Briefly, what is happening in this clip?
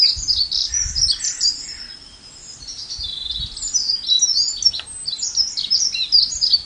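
Small songbirds singing in quick, busy chirps and warbles.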